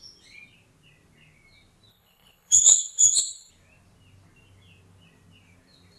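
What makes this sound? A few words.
magpie-robin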